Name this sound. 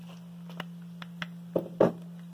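ratchet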